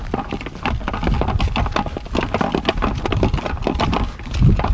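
Footsteps of people walking on a trail: a string of short, irregular steps and knocks.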